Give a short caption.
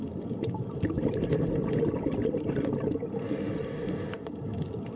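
Underwater sound picked up by a diving camera: a steady low water noise.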